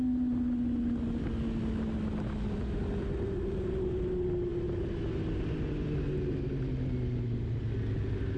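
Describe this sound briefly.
Honda CB400 Super Four's inline-four engine through an aftermarket MIVV exhaust with the dB killer removed, under way.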